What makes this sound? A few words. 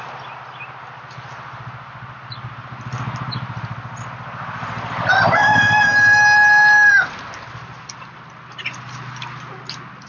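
rooster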